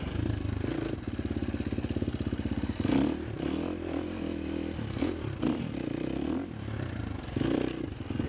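Husqvarna FX350 dirt bike's 350 cc single-cylinder four-stroke engine running as it is ridden, the revs rising and falling with the throttle.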